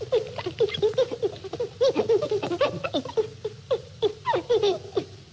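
Ape chattering: a long run of short, laugh-like grunting hoots, several a second.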